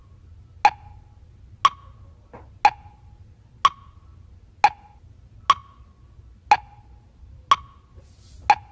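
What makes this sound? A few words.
clock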